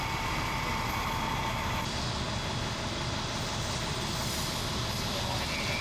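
Fire engine's diesel engine idling steadily, with a thin steady whine over it that stops about two seconds in.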